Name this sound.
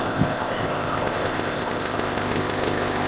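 diesel engine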